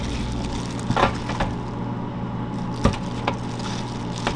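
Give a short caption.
Food-preparation handling noise: scattered clicks, knocks and crackles of utensils and food being worked, over a steady machine hum.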